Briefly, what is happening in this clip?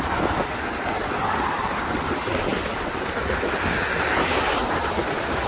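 Wind buffeting the microphone in a steady low rumble, over the hum of street traffic.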